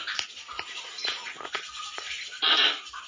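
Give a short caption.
Squirrel barking.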